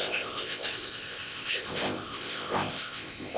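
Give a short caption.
LEGO NXT servo motors whirring and wheels rolling as a small line-following robot drives its course.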